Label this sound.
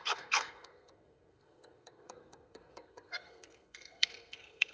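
parakeet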